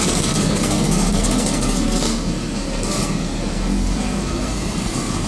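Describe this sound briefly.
Road traffic passing.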